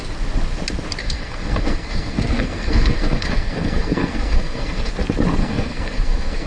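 Mountain bike rolling over a rocky dirt trail: a steady low rumble of tyres on dirt, with irregular clicks and knocks from stones and the bike rattling over them.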